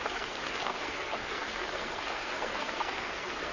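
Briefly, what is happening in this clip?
Steady rushing water, like a running stream.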